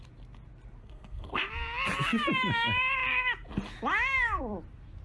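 Domestic cat yowling in protest as a lickable treat stick is pulled from its mouth: one long wavering yowl, then a shorter call that rises and falls.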